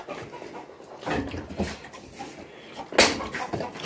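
Steel dishes and bowls knocking and clattering on a table during a meal, with a few sharp knocks, the loudest about three seconds in.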